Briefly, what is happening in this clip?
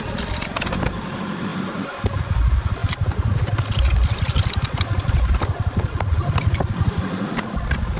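Hand scraper scratching and knocking caked grime off classic Mini steel top suspension arms, in many short irregular strokes.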